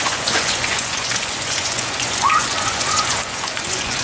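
Steady rain falling, with many small sharp drop ticks over an even hiss. A brief faint high call about two and a half seconds in.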